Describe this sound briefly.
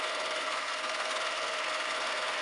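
Belt-driven two-cylinder piston air compressor pump, turned at about 1150 rpm by a 1.5 kW three-phase electric motor, running steadily as it pumps up its tank.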